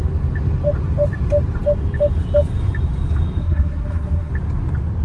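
Turn-signal indicator of a 2024 Hyundai Creta ticking steadily over low cabin road rumble. About half a second in, six short even beeps, about three a second, from the car's parking sensors.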